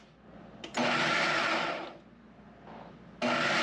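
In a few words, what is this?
food processor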